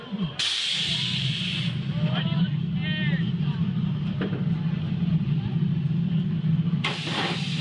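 Roller coaster station machinery: a burst of pneumatic air hiss about half a second in, as a loud steady low hum starts up and holds, with a second hiss near the end, while the launch coaster's train sits ready to launch.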